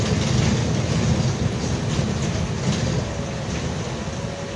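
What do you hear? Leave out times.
Interior running noise of a Solaris Urbino 18 III articulated city bus driving on a snow-covered street.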